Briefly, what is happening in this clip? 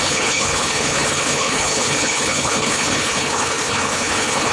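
Sawmill bandsaw and its drive running steadily while a crooked log is fed through the blade and sawn into a board: a constant mechanical hum with the hiss of the cut over it.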